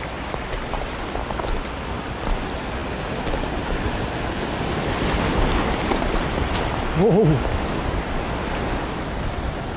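Surf washing against rocky shore, a steady rushing noise with a low rumble of wind on the microphone. A short wavering cry rises out of it about seven seconds in.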